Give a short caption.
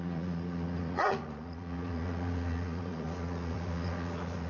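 Bully Kutta dog giving single deep barks, well spaced.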